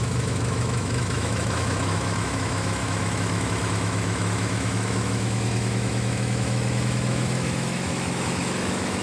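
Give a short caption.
Briggs & Stratton opposed-twin engine on a Murray garden tractor running at part throttle on a rebuilt Nikki carburetor.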